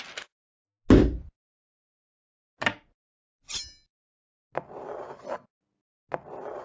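A short paper rustle, then a heavy thud about a second in, a click and a brief high ring. Then two scraping strokes of a blade cutting paper along a metal ruler, each under a second long and opening with a sharp click.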